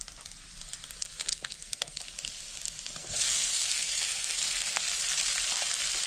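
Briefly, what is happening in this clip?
Fried rice stir-frying in a pan, a utensil scraping and clicking against the pan as it is stirred.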